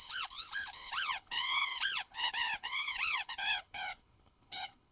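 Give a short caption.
Squeaky toy squeaking in quick runs of high, rising-and-falling squeaks as a dog chews it.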